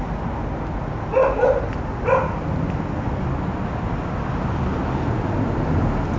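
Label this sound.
dog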